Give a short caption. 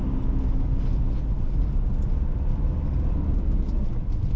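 Steady low rumble of a car driving on an asphalt road: tyre and engine noise heard from inside the moving car.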